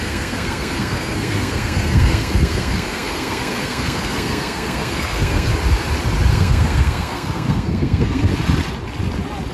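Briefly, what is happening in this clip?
Steady rushing splash of many fountain jets falling back into a shallow pool, with gusts of wind rumbling on the microphone now and then.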